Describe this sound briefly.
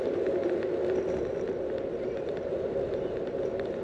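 Bicycle rolling along an asphalt street: a steady rushing noise of tyres and wind.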